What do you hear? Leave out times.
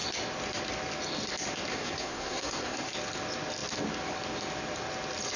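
Lock pick and tension wrench working the pins inside a Keso 2000 euro cylinder: faint, irregular small metallic clicks and ticks, a few at a time with short pauses between.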